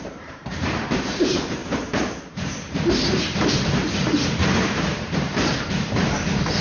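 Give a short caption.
Boxing gloves landing in sparring.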